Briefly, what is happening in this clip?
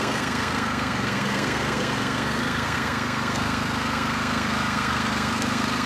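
Craftsman riding lawn tractor's engine running steadily as the tractor drives across the lawn, heard close up from the driver's seat.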